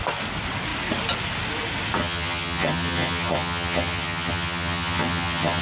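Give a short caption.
Chicken, peppers and onions sizzling in sauce in a pan on a portable camp stove, stirred with a wooden spoon. A steady frying hiss runs throughout, with irregular sharp clicks.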